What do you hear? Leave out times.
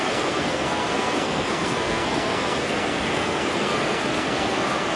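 Steady rush of river water spilling over a low concrete weir and running past.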